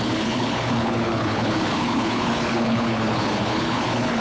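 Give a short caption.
Bagless upright vacuum cleaner running steadily and loudly, a continuous motor drone whose pitch wavers slightly.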